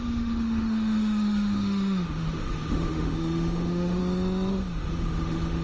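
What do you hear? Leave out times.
Sport motorcycle engine, heard from the rider's seat with wind rushing past, pulling up through the gears: its note climbs and drops suddenly at each upshift early on. Later it winds down as the bike slows, gives a quick sharp blip.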